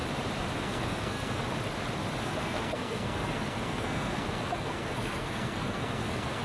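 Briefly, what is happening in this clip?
Floodwater rushing over a waterfall and through the creek: a loud, steady rush of water from a creek in flood.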